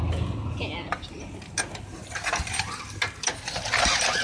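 Scattered sharp clicks and knocks from hands working around a go-kart's small Tecumseh engine, which is not running.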